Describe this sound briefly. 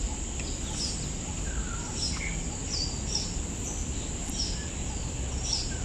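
Wetland ambience: many short bird chirps and a few falling whistled calls over a steady high-pitched insect drone, with a low rumble underneath.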